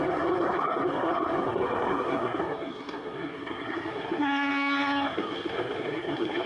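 Model Class 37 diesel locomotives' ESU LokSound decoder sound played through small onboard speakers: a recorded English Electric diesel engine running loudly, dropping in level about two and a half seconds in. About four and a half seconds in comes a single loud horn blast lasting under a second, then the engine sound carries on.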